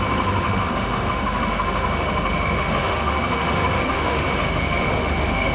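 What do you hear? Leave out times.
Truck engine running at a slow crawl, with a steady, even rumble and a thin steady whine above it, over a general outdoor crowd hubbub.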